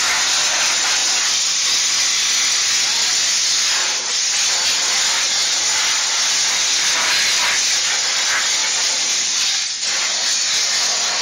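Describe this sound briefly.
Diesel steam cleaner's nozzle jetting steam in a loud, steady hiss.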